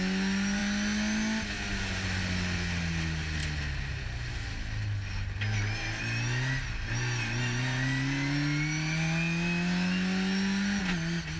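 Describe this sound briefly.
Race car engine heard from inside the roll-caged cockpit, accelerating hard.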